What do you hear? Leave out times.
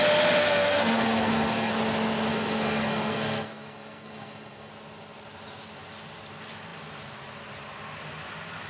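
Car engine running on the move, its pitch rising and falling as it revs, with abrupt jumps in level and tone.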